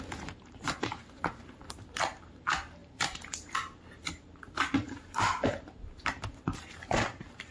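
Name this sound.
slime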